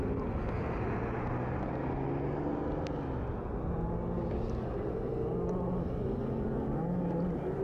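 A steady low rumbling noise, with faint indistinct voices coming and going and a single sharp click about three seconds in.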